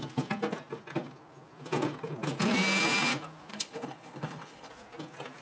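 Cordless drill running in short bursts with a steady whine, the longest about two and a half seconds in, as it works screws in a microwave's casing. Light clicks and clatter of handling come between the bursts.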